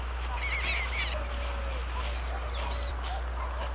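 Birds calling faintly: a quick run of about six rapid, repeated chirps about half a second in, then a few scattered single calls, over a low steady rumble.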